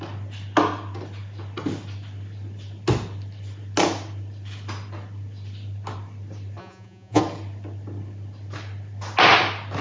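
Irregular taps and knocks of small fidget toys being handled and set down, a handful of sharp clicks with the loudest near the end, over a steady low hum.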